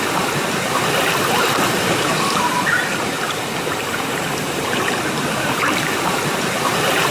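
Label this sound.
lake water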